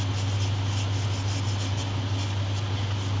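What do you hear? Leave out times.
A steady low hum, with faint, quick scratchy strokes of a paintbrush working a mortar wash into plastic model brickwork.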